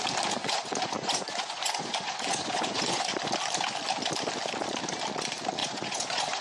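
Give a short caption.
Hooves of a large group of horses clip-clopping on a tarmac road at a walk, many overlapping hoofbeats in a continuous clatter.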